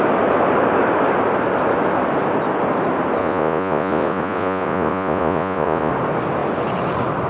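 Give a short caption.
Jet engines of a twin-engine widebody airliner on final approach, a steady rush that slowly fades as the aircraft moves away over the runway.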